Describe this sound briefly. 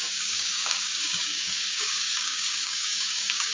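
Chopped onion, carrot and green beans sizzling in hot oil in a metal kadai over a full flame: a steady high hiss with a few soft clicks.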